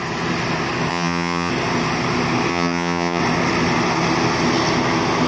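Turboprop airliner engine running: a loud, steady hum and whine with no change in pitch.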